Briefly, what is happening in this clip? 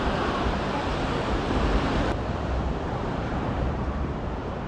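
Surf washing onto a sandy beach with wind buffeting the microphone.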